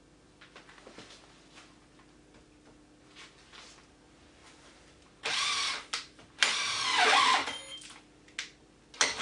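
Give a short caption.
Festool TI 15 cordless drill with a long auger bit fitted, its motor run in four short bursts on the trigger.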